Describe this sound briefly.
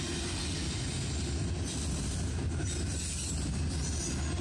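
Norfolk Southern intermodal freight train's double-stack container well cars and trailer flatcars rolling past, a loud, steady noise of steel wheels running on the rails.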